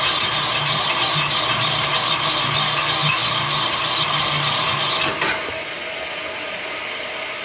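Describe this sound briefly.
Sunnen rod hone's spinning mandrel honing the big-end bore of a 283 Chevy connecting rod as the rod is worked back and forth.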